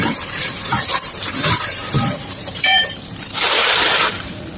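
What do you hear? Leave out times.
Dry flattened rice flakes (cốm dẹp) rustling and crackling in a stainless steel bowl as gloved hands scoop and mix them, in intermittent bursts, with a few light clinks against the bowl.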